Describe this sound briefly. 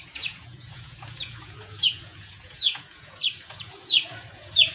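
A bird peeping over and over: short, high calls that fall in pitch.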